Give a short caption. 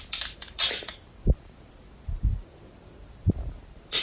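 Hands handling a plastic toy makeup case and glass nail polish bottles: scattered clicks, taps and rustles.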